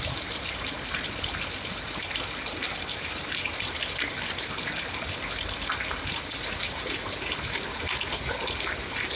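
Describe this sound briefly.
Steady rain falling: an even hiss dotted with many sharp drop ticks.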